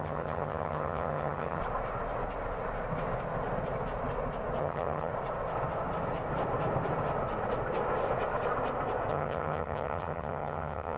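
Steam locomotive hauling a passenger train at a distance, its exhaust beats running together into a steady rush, with faint regular beats audible in the second half.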